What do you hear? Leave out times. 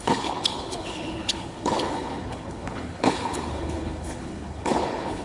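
Tennis rally on a hard court.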